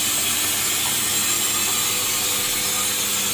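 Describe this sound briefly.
Candy Aquamatic Tempo Aqua 2D 1140 compact front-loading washing machine running a wash cycle: a steady, even hum with a light hiss over it.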